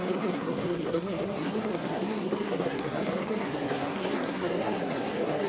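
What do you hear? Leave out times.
Railway wagons rolling past on the rails: a steady wheel rumble with rapid clickety-clack over the rail joints.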